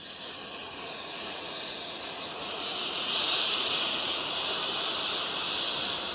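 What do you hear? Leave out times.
Match heads igniting one after another in a chain reaction through a model tractor built from matchsticks, making a steady hiss.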